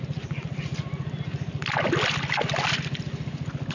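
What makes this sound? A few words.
water splashing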